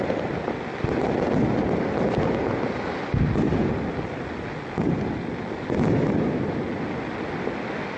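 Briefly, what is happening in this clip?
Aerial fireworks display.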